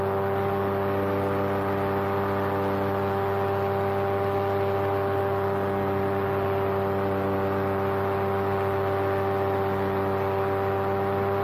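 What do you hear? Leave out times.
Paramotor engine and propeller running in flight: a loud, unbroken drone of steady pitch, held at power for a climb.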